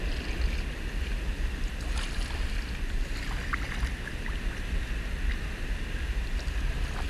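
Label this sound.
glacier calving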